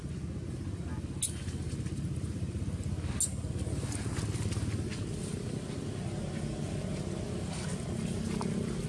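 A motor vehicle engine running steadily with a low, evenly pulsing rumble, with two sharp clicks, one about a second in and one about three seconds in.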